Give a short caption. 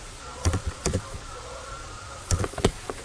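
Computer mouse clicks and keyboard key presses: irregular, scattered sharp clicks over a faint steady hum.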